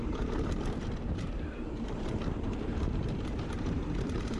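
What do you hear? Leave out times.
Mountain bike rolling fast down rough dirt singletrack: steady tyre noise with constant clicking and rattling as the bike chatters over the bumps.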